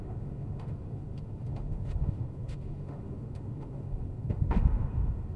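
Small clicks and taps of hands working a jumper wire into the terminal of a plastic wall socket, with a louder bout of handling noise about four and a half seconds in, over a steady low rumble.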